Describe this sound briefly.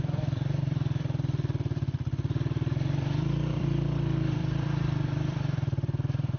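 Motorcycle engine running steadily at low speed, with people's voices over it.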